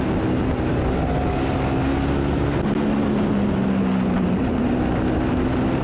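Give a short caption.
Bajaj Pulsar NS200's single-cylinder engine through its stock exhaust, heard on the move. The engine note steps up and falls back several times as the rider works the throttle.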